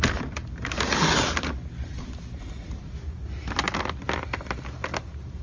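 Clear plastic blister tray sliding out of a cardboard box and crinkling as it is handled. There is a rasping rustle about half a second in and a quick cluster of crackles around four seconds.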